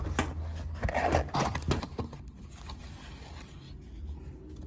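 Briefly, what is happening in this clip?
Cardboard parts box being opened and a foam packing sheet lifted off a chrome trim piece.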